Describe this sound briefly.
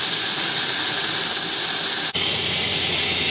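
Cessna Citation II's twin Pratt & Whitney JT15D turbofans running at taxi power: a loud, steady jet roar with a high whistling whine.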